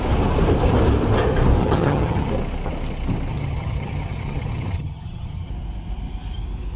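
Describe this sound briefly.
Bulldozer working: its diesel engine runs steadily with heavy mechanical noise, swelling and easing.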